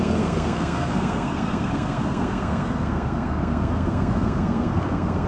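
Steady road and engine noise of a car driving, heard from inside its cabin.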